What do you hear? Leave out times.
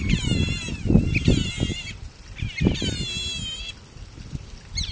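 Asian small-clawed otters calling.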